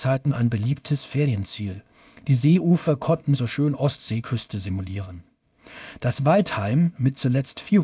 arendsee - ex-fdgb-heim
Produktion: Deutschlandradio Kultur/Norddeutscher Rundfunk 2009